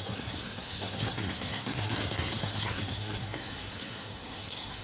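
Cutter blade scraping and scoring a thin clear plastic tube, a run of faint small clicks, with two sharper clicks near the end. A low steady hum runs underneath.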